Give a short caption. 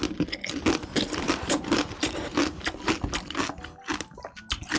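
Close-miked eating: the hard candy shell of sugar-coated strawberry skewers (tanghulu) cracking and crunching between the teeth, with wet chewing, in dense sharp crackles throughout.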